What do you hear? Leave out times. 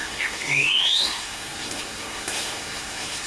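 Birds chirping, with short calls that slide up or down in pitch.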